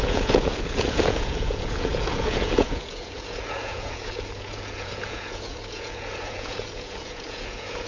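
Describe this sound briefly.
Gravel bike riding over a rough, rutted grass track: wind buffeting the handlebar camera's microphone, with frequent clattering knocks as the bike jolts over the ruts.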